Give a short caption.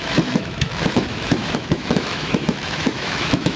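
Aerial fireworks display.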